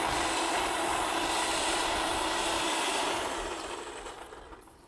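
Handheld power saw running steadily as it cuts back overgrown vines. Its motor noise dies away over the last couple of seconds.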